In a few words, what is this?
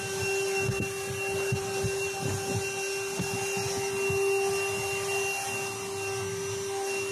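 car vacuum cleaner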